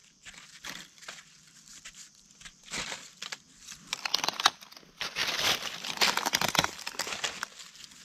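Dry fallen leaves crackling and rustling as gloved hands and a knife dig through the leaf litter and soil around a wild mushroom. The crackling is sparse at first, grows dense about two and a half seconds in and thins out just before the end.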